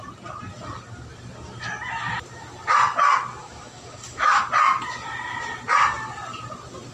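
A dog barking in short pairs, with a rooster crowing more faintly behind it.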